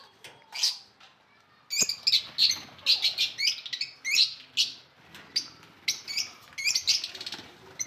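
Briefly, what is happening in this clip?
A colony of lovebirds chattering.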